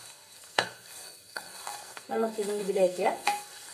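Spatula stirring prawns and masala in a non-stick kadai: scraping strokes and sharp knocks against the pan over a light frying sizzle. A little over two seconds in, a short pitched, wavering sound, rising in pitch at its end, sounds over the stirring for about a second.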